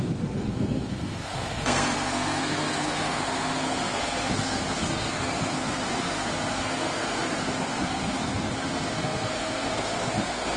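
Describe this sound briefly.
Forklift engine running steadily, half buried under a loud hiss and gusty wind buffeting on the microphone.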